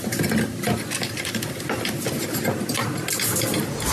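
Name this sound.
metal parts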